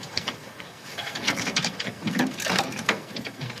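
Storage hatch lids on an aluminum boat being opened and handled: a scatter of light clicks and knocks.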